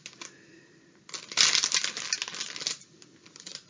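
Clear plastic bag crinkling as it is handled, with a few light crackles at first and a louder, denser stretch of crinkling from about one and a half to three seconds in.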